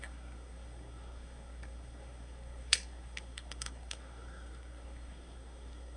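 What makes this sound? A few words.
small motor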